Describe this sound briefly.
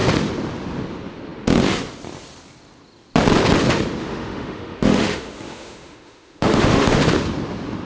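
Illuminati ILLpro14 firework cake, a 42-shot 1.4G professional cake, firing shot after shot.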